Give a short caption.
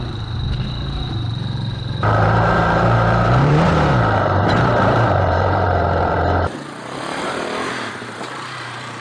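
Yamaha Warrior 350 quad's single-cylinder four-stroke engine revving hard, its pitch climbing and dropping in repeated bursts.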